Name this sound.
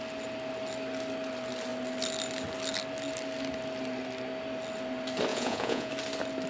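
vacuum cleaner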